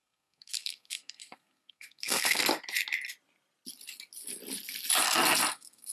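Jewelry clinking and clattering as it is handled on a cloth-covered table: a strand of faceted stone beads put down, then a metal chain necklace picked up. It comes as scattered clicks, then two longer bursts of clatter, after about a second of silence.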